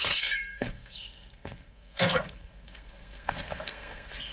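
Impact sounds: a loud crash with a short metallic ring, then a single sharp knock about two seconds later.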